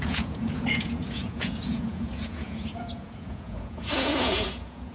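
A child blowing one short puff of breath at a bubble wand, a rush of air about four seconds in lasting under a second. Faint clicks and light taps from handling the plastic wand come before it.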